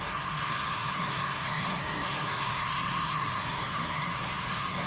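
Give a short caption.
Steady mechanical droning hum with no change in pitch.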